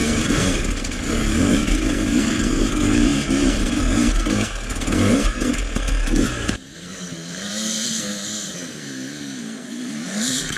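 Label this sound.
motorcycle engine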